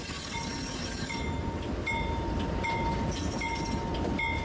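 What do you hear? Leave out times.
General Electric B23-7 diesel locomotives with 12-cylinder engines rumbling as they pass slowly close by, pulling a freight train.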